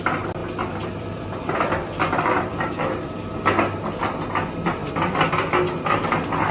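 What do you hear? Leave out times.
Electric mini concrete mixer running.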